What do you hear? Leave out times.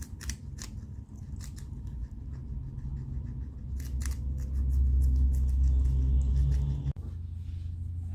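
Guinea pigs chewing raw vegetables: irregular sharp crunching clicks as they bite into lettuce, carrot and cucumber. A low steady hum runs underneath.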